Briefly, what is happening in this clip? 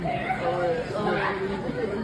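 Overlapping, indistinct voices of several people talking in a large hall, over a steady low hum.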